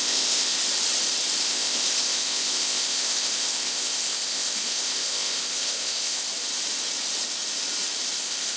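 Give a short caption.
CNC machining centre milling Hastelloy X nickel superalloy with an end mill under jets of coolant: a steady rushing hiss of the running spindle, the cut and the spraying coolant.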